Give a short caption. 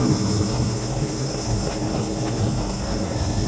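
Steady high-pitched chorus of insects droning without a break.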